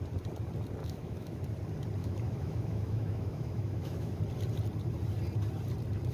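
Steady low roar of an airliner cabin in cruise flight, the engine and airflow noise heard from a passenger seat. A few faint clicks of cutlery and wrappers on the meal tray sound over it.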